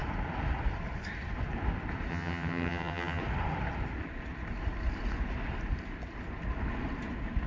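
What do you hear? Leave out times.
Wind rushing over the microphone in a steady low rumble, with choppy water lapping against a kayak's hull.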